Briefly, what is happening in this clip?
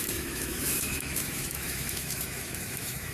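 Hands patting and smoothing wet mud around a buried clay pot, making a light patter of small wet clicks and crackles.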